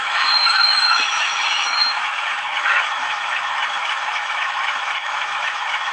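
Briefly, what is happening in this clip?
Several OO gauge model diesel locomotives (a Class 37, three Class 50s and a Class 66) ticking over together, their DCC sound decoders playing idling diesel engine sounds through small onboard speakers as a steady, thin drone.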